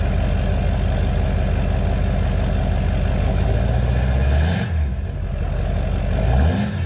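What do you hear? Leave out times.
The 2004 GMC Sierra's LLY Duramax 6.6-litre V8 turbodiesel idles steadily through a 4-inch MBRP straight-pipe exhaust, still cold about a minute after a cold start.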